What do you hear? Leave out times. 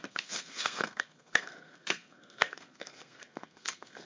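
A small packet being crinkled and torn open by hand: a run of irregular crackles and short rips.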